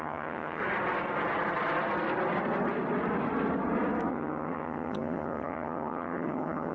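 Canadair CT-114 Tutor jet flying past, its single turbojet giving a continuous rushing noise whose pitch slowly sweeps as it passes.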